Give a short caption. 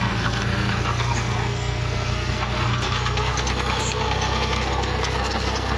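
Heavy diesel earthmoving machine's engine running under changing load.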